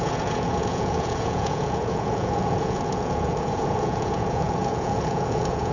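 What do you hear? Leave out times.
Shielded metal arc (stick) welding with a 3/32-inch E7018 electrode running a fill pass on steel pipe.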